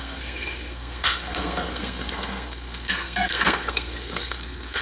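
Crab cakes frying in ghee in a cast iron skillet with a quiet, steady sizzle. A few sharp clicks and taps come from a metal spatula against the pan.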